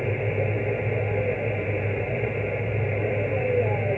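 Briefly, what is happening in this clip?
Steady band-noise hiss from a Yaesu FT-901DM HF transceiver's receiver, tuned to 28.450 MHz on 10-metre sideband, with a low steady hum and faint wavering sounds under the hiss.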